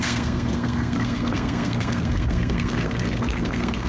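Water trickling and splashing steadily into a backyard fish pond, with a low steady hum underneath.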